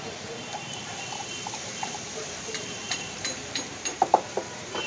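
Moong dal chillas frying in butter in black iron pans over gas burners: a steady sizzle and hiss. A few sharp knocks come about four seconds in.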